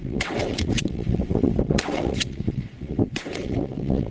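Strong wind buffeting the microphone in a low, steady rumble, with several sharp clicks: three close together about half a second in, two near two seconds and one later.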